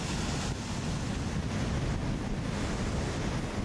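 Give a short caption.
Ocean surf breaking and washing over a rocky shore, with wind buffeting the microphone; a steady, unbroken rush.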